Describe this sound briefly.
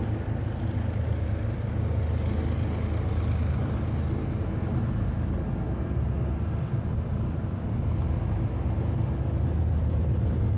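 Freight train rolling past: a steady noise of railcars on the rails.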